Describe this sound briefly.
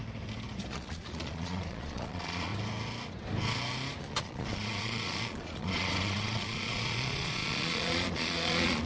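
Car engine being driven hard on a dirt track, revving up and dropping back again and again as it accelerates and lifts through the corners, over steady road and wind noise.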